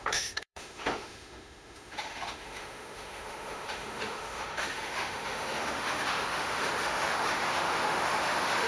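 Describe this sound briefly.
Model trains running on a model railway layout: a steady rushing rumble of wheels on track and small motors.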